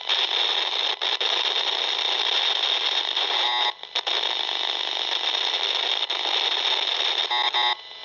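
Loudspeaker of a handheld Esmog-Spion electrosmog meter giving out a loud, steady hiss and crackle, with a brief rapid ticking near the start and again near the end, and the noise cutting out for a moment a few times. It is the meter's audio rendering of the high-frequency interference it picks up at the mains plug of a media box fed by an antenna cable.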